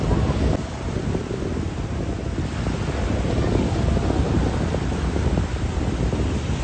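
Small sea waves washing and breaking in the shallows, with wind rumbling on the microphone.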